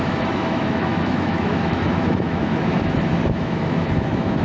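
Heavy diesel site machinery running with a steady low rumble, with a couple of short knocks about two and a half and three and a half seconds in.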